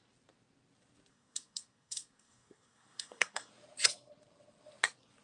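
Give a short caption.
A dozen or so short, sharp clicks and taps close to the microphone at irregular intervals.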